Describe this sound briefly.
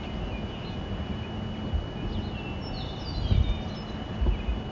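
Small songbirds chirping outdoors, many short calls over a steady hiss with a constant high-pitched whine underneath.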